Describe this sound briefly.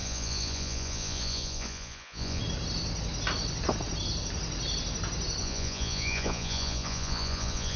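Crickets chirring steadily in a regular pulse.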